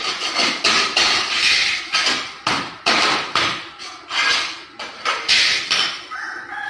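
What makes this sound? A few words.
hammer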